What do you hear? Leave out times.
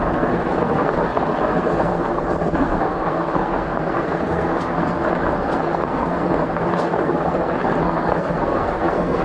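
Hovsco HovAlpha 26 fat-tire e-bike riding along a dirt trail: continuous tire and rattle noise from rolling over the ground, with a steady low hum underneath.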